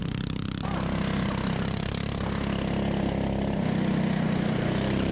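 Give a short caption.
Small gas engine of a mini trike running steadily under throttle as it is ridden.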